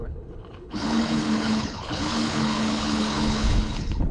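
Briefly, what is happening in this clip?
Pressure washer running with a patio-cleaner attachment, spraying water onto paving slabs. The pump hums steadily over the hiss of the spray and cuts out and restarts as the trigger is let go and squeezed.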